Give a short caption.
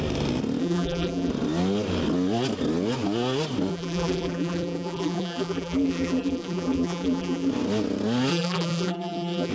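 KTM 125 SX single-cylinder two-stroke engine revving up and down as the dirt bike is ridden, the pitch rising and falling with the throttle.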